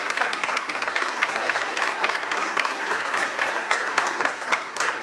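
Audience of graduates and guests applauding: dense, steady clapping.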